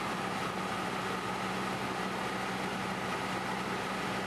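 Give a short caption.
Cessna 172's piston engine and propeller running steadily in flight, heard inside the cabin as a constant loud drone mixed with wind noise.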